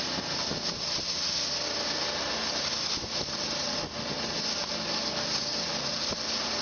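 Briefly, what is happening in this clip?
A 44 ft motor lifeboat's diesel engines running steadily under way, under the rush of the bow wave and spray along the hull, with wind buffeting the microphone.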